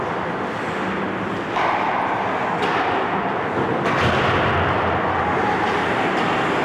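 Ice hockey play in a rink: a loud, steady rushing noise with a few sharp cracks of sticks and puck, the clearest about three and four seconds in.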